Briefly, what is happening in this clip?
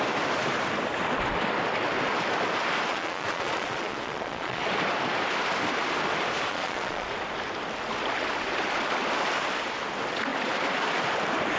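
Small bay waves breaking and washing up onto a sandy shore.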